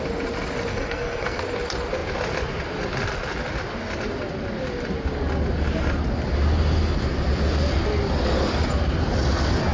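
Steady city street traffic noise heard while riding, with a single sharp click about two seconds in. A low rumble sets in about halfway through, and everything gets louder.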